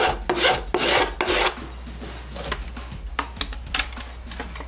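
A cordless drill's plastic body scraping against a freshly cut PVC pipe holder as it is fitted in: a few rough, rasping scrapes in the first second and a half, then lighter knocks and clicks.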